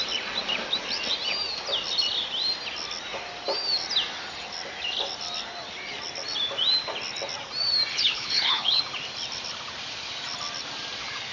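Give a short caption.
Birds calling from the trackside vegetation: many short, overlapping, arched and upswept chirps, high-pitched and repeating, over a faint steady outdoor hiss.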